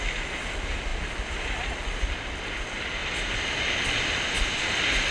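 Heavy surf breaking and washing up a steep shingle beach, with strong wind buffeting the microphone. The wash grows a little louder near the end.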